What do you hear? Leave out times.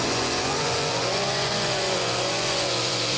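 Supercharged two-wheel-drive pulling truck's engine revving up and running at high revs, its pitch wavering as it drags the sled down the track.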